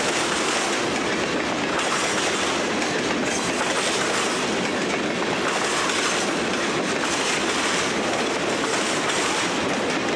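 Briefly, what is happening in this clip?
Freight cars rolling past on the track: a loud, steady rumble with the clickety-clack of steel wheels over the rail joints.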